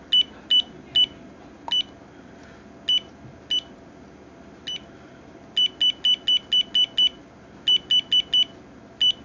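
Cube LED alarm clock's built-in beeper giving one short, high beep for each button press as the year setting is stepped up. The beeps come singly and unevenly through the first half, then in quick runs of about five a second.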